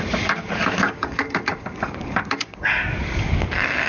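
Sharp, irregular clicks and knocks of parts in a car's engine bay as something stuck in there is worked free, followed by about a second of rustling near the end.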